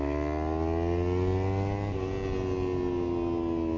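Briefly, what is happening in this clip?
Kawasaki Ninja 300's parallel-twin engine through a Yoshimura full exhaust, with wind noise on the helmet microphone.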